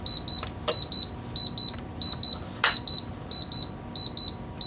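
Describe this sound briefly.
Spektrum radio transmitter beeping in bind mode.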